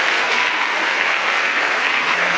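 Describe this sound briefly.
Audience applauding steadily, with a few faint voices among the clapping.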